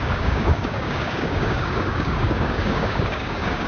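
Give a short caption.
Sea rushing and splashing along the hull of a yacht under sail, with wind buffeting the microphone; a steady wash that swells and eases with the waves.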